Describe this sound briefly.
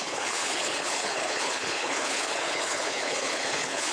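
Freight train of enclosed auto-rack cars rolling past close by: a steady loud rumble and rush of steel wheels on rail.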